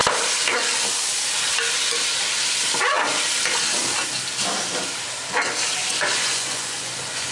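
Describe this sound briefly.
Chicken pieces sizzling as they fry with spices in an aluminium pot, with a spatula stirring and scraping through them.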